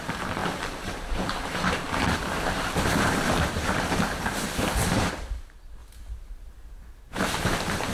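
Nylon shell of a large down sleeping bag rustling as it is handled and moved, in a dense run of swishes that drops away about two-thirds of the way through, then comes back briefly near the end.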